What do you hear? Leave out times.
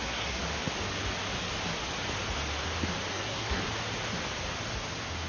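Steady rushing of the Gollinger Wasserfall, a mountain waterfall cascading down the gorge close by, with a few faint ticks.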